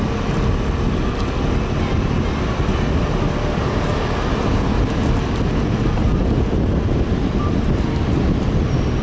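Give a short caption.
Riding a Suzuki Address 125 scooter through city traffic.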